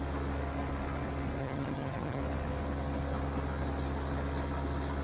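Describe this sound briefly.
Vittorazi Atom 80 single-cylinder two-stroke paramotor engine and propeller running steadily in flight, a constant droning hum.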